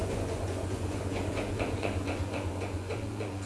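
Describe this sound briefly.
Front-loading washing machine winding down after its 1400 RPM spin.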